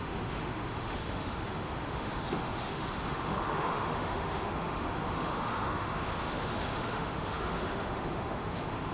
Bretwalder Ave, Leabrook SA, Australia - Soundscape before dawn
Recording from 5:10 am (fifty minutes before sunrise). Within the general distant traffic ambience, you can hear, in early part of the recording, after a distant dog barking, in the foreground, a tawny frogmouth hooting; later, amongst other birds such as magpies, you can hear distant kookaburras.